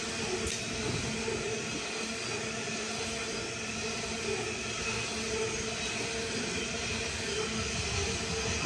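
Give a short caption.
Coal train's hopper wagons rolling past: a steady rumble and roar of steel wheels on rail.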